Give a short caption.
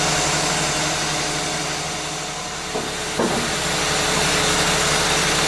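Heavy diesel engine of a crane running under load while lowering a locomotive truck, its speed dropping in two clear steps.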